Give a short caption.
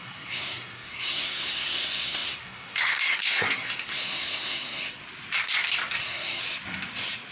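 Aerosol spray paint can hissing in several short bursts with quieter pauses between, as white paint is sprayed on in patches.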